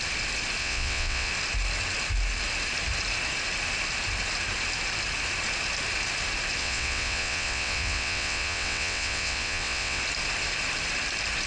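Small waterfall dripping in thin strands off a mossy rock overhang and trickling down a rocky channel: a faint, steady splashing hiss. A few low rumbles come and go, the strongest about two seconds in.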